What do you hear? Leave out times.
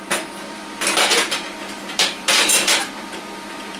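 Gloved hands handling and positioning aluminium sheet parts on the welding bench.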